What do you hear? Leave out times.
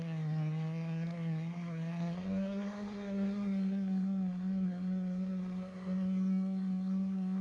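Turbo-diesel pickup engine under full load while pulling a weight-transfer sled.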